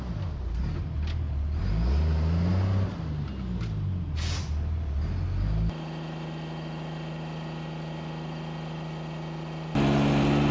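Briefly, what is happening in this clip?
Diesel dump truck engine revving up and falling back again and again as the stuck truck tries to pull out of soft ground, with several short, sharp air hisses from its air brake system.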